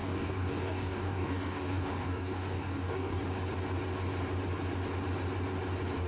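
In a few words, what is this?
combine harvester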